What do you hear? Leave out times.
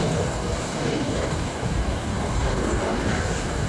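A train arriving and rolling past close by.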